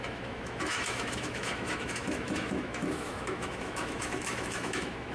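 Scattered light clicks, knocks and short scrapes of small parts being handled and fitted against a coffee grinder's sheet-metal housing.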